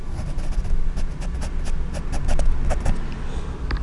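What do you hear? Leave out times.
Pencil strokes scratching and tapping on drawing paper, picked up close by a microphone clipped to the drawing wrist.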